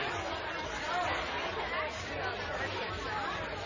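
Low, indistinct chatter of several voices in a room, no single voice standing out, over a faint steady hum.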